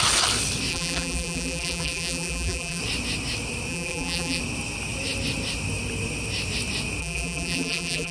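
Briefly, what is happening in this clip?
Crickets chirping steadily in an evenly pulsing night chorus.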